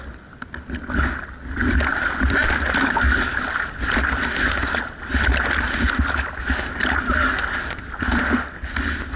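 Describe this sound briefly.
Fast river rapids rushing and splashing right at the camera, with irregular louder surges and slaps of water against it.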